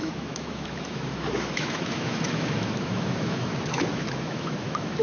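Swimming pool water sloshing and lapping at the edge, with a few small splashes. A brief hum of a voice comes right at the start.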